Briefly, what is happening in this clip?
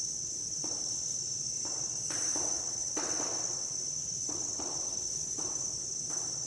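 Chalk writing on a chalkboard: irregular short scratches and taps as each character is stroked out, over a steady high-pitched background drone.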